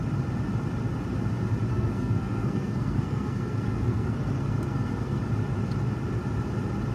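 Steady road noise and engine drone inside the cabin of a moving car: a constant low hum under tyre noise.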